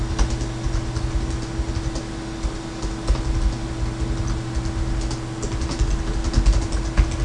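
Computer keyboard typing: irregular light key clicks, thicker toward the end, over a steady low hum.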